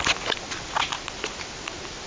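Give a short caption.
Handling noise from the camera being picked up and moved.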